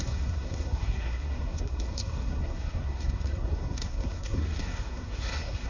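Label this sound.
cat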